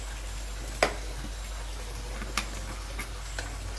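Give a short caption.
Masala-seasoned chicken stock at a rolling boil in an open pressure-cooker pot, a steady bubbling hiss. A few sharp clicks come through it.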